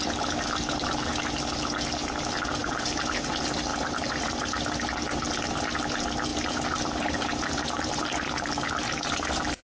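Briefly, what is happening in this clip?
A pot of coconut-milk chicken stew bubbling at a simmer: many small pops over a faint steady hum.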